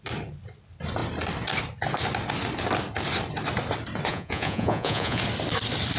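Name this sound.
book pages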